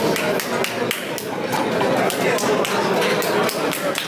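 Scattered hand claps from a few people, sharp and irregular, several a second.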